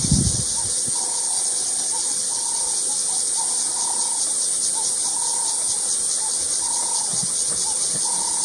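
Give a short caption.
Steady high-pitched drone of an insect chorus in dry bushveld, with a bird repeating a short call over and over.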